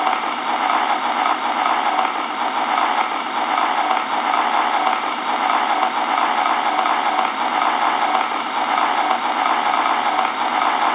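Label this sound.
static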